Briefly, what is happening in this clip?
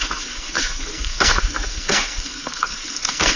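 Ice tool picks and crampon points striking water ice on a frozen waterfall: scattered sharp knocks and ticks at irregular intervals.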